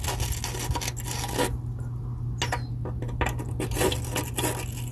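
A small gun-cleaning bore brush twisted in a threaded bolt hole in a truck's pinch weld, its bristles scratching and clicking irregularly against the threads as it clears out grit and buildup. A steady low hum runs underneath.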